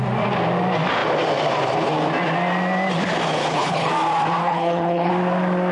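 Peugeot 206 WRC rally car's turbocharged four-cylinder engine running hard at speed on tarmac. Its pitch drops about three seconds in, as on a shift or a lift, then climbs steadily under power, with tyre squeal in the middle.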